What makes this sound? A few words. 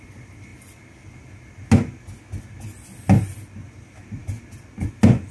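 mixing bowl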